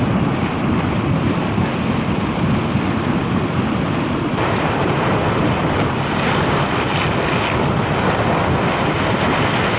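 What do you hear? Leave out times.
Waterfall.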